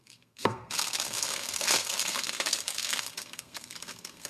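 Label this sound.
knife chopping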